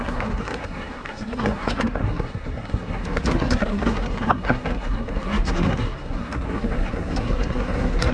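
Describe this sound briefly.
Mountain bike riding a rough trail: tyres rolling and crunching over dirt and stones, with the bike rattling and clattering continuously and wind buffeting the microphone.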